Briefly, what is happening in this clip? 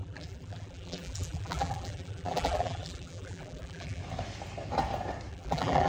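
German Shorthaired Pointer licking and chomping frozen ice cream in a stainless steel bowl.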